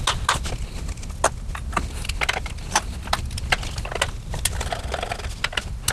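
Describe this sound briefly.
Irregular clicks and light rattles as a small screwdriver takes out the screws holding the charger's circuit board, and the plastic case and board are handled and lifted apart.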